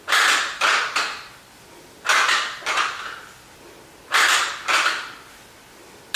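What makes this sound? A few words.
dumbbell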